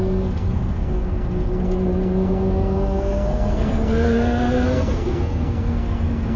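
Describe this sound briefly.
Nissan Skyline R33's built RB25DET turbocharged straight-six pulling steadily, heard from inside the cabin.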